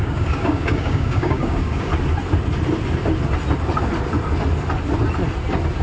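Amusement-park toy train running on its track: a steady low noise of the moving train with scattered clicks from the wheels.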